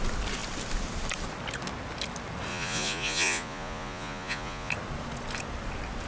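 A person chewing and biting into a roasted chicken leg close to the microphone, with scattered sharp, wet clicks and short crackly bursts from the mouth and the meat.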